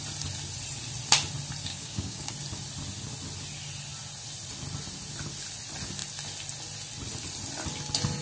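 A tempering of peanuts, green chillies and curry leaves sizzling in hot oil in a steel kadhai while a wooden spatula stirs it, with a steady hiss. A sharp knock of the spatula against the pan comes about a second in, and a few lighter taps follow.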